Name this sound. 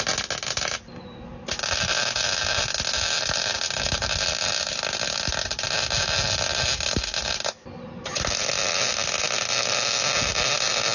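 welder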